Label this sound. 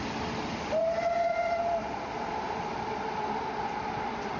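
train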